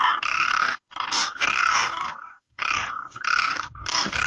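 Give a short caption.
A flock of demoiselle cranes calling: many loud calls overlap in quick succession, broken by a few short pauses.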